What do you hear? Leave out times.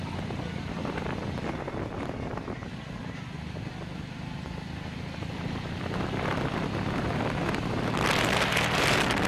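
Wind buffeting the microphone of a camera moving along a street, over a steady low hum and rumble.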